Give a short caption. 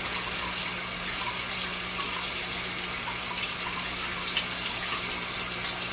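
Steady hiss of running water, with a faint low hum underneath and a few light ticks of plastic being handled.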